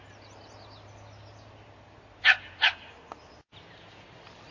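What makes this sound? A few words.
dog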